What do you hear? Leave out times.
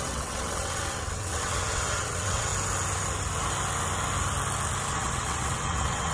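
Battery-powered handheld saw with a long blade running and cutting into the foam of a 3D archery target. A steady motor hum runs throughout.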